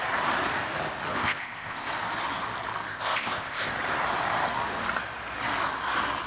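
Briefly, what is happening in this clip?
Ice hockey skate blades carving and scraping the ice through repeated tight turns, the scrape swelling and fading with each turn, with occasional sharp taps of the stick on the puck.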